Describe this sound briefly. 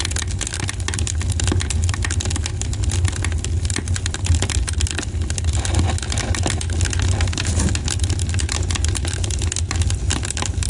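Steady low rumble mixed with dense crackling noise, with no clear tone or rhythm.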